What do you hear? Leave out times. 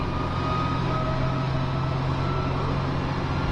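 Diesel railcar heard from inside the cabin, pulling away from the station. A steady low engine drone runs under a whine that climbs slowly and evenly in pitch as the car gathers speed.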